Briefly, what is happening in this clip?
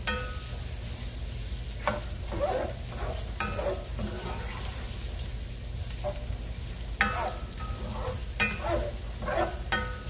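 Ground sausage with pats of butter melting in, sizzling in a stainless steel skillet while a spoon stirs it, knocking and scraping against the pan so that it briefly rings. The knocks come in a few clusters.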